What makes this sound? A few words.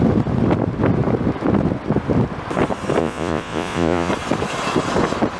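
car horn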